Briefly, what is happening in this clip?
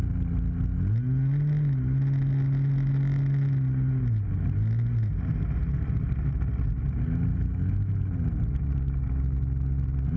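Model airplane engine running close-up.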